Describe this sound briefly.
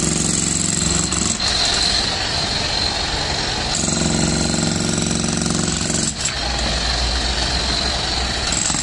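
Bosch GSH 11 E corded electric demolition hammer chiselling concrete, hammering continuously.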